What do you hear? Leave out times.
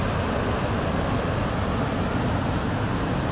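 Water jetting from Miyagase Dam's low-level regular flood spillway outlet and churning in the concrete stilling basin below during an inspection discharge: a loud, steady rushing noise.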